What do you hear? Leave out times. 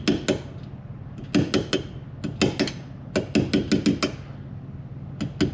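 Hammer tapping a pin punch, metal on metal, to drive the pad-retaining pin out of a red SRT brake caliper: six quick runs of rapid blows, each of about three to eight strikes.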